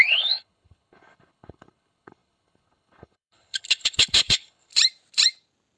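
Guinea pig wheeking: a rising whistle that cuts off under half a second in. After a near-quiet gap, a hamster gives a quick run of short, sharp squeaks about three and a half seconds in, followed by two more falling squeaks.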